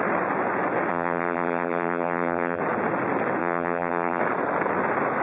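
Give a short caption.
GAUI QuadFlyer 330X quadcopter's electric motors and propellers in flight, heard from the camera it carries: a steady whir with a thin high whine above it.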